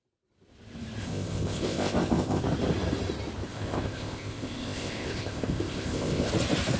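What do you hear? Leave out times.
Freight train of hopper cars passing close by.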